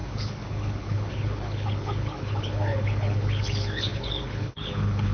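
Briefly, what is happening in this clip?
Ducklings peeping: many short, high chirps scattered throughout, over a steady low hum.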